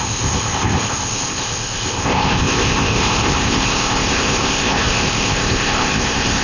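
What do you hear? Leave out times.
Stationary diesel engine running steadily as it drives a sawmill band saw cutting a palm log.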